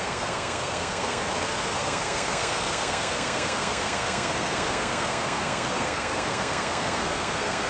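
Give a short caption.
A waterfall's steady rush of water, growing gradually louder.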